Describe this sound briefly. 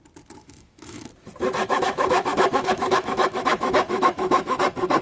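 A pen scratching as it traces around a cardboard template onto a wooden board, in soft intermittent strokes.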